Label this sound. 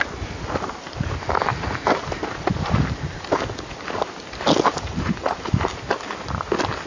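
revolver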